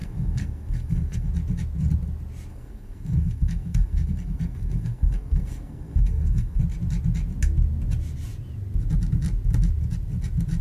ink writing
Writing on paper with a dip pen. Misc ink bottle sounds and paper shuffling.